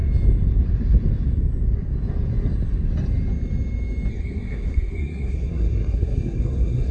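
Thin, high whine of a radio-controlled F-22 Raptor model jet's electric motor at low throttle as it taxis on grass, rising slightly in pitch after about five seconds, over a steady low rumble.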